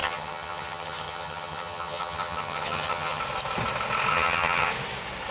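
Diesel engines running steadily during a recovery of a truck on ice, with scattered clicks and a louder swell of noise lasting about a second, around three and a half seconds in.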